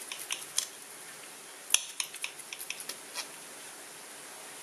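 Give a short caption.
Table knife cutting through clear slime studded with foam beads on a plate: runs of sharp clicks and crackles as the blade presses through the beads and taps the plate, in clusters with short pauses.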